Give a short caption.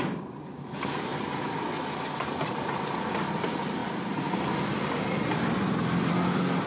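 Metal spatula and utensils clicking and scraping against a wide frying pan as noodles are stir-fried, a few sharp clicks standing out.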